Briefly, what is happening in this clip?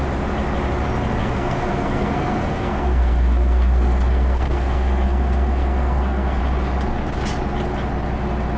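Scania OmniCity bus heard from inside the saloon while under way: its diesel engine and drivetrain running with a deep rumble over road noise.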